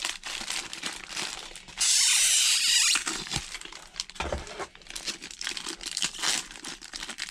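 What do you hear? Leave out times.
Cardboard toy packaging being opened and handled, with a plastic bag crinkling and clicking.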